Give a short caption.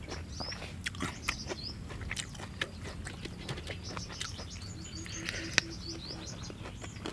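Close-up eating sounds: small clicks and crackles as crisp-skinned roasted field rat is chewed and torn apart by hand. A bird calls behind it in quick runs of high chirps.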